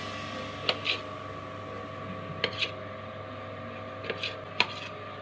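Kitchen knife slicing through a rolled dough log and tapping the steel plate beneath: a few short clicks, some in quick pairs, over a faint steady hum.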